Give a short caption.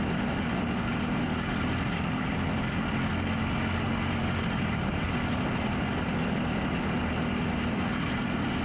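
Onboard sound of a Restricted Box Stock winged micro sprint car: its engine running steadily at a nearly constant pitch, with rushing wind and track noise over the car.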